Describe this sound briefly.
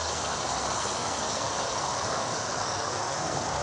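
A train rolling past on nearby tracks: a steady rumble and roar.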